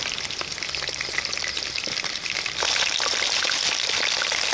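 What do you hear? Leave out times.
Quail frying in hot oil in a wok, with a loud, dense, steady sizzle.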